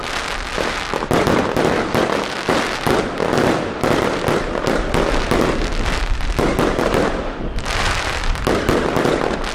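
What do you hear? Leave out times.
Aerial fireworks bursting overhead in rapid succession: a dense, continuous barrage of bangs and pops.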